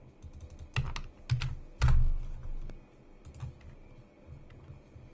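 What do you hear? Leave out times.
Scattered clicks and taps from a computer keyboard and mouse at a desk.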